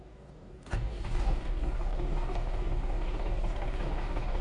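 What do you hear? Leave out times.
Keys jingling and clicking in the ignition of a Case JX1070C tractor.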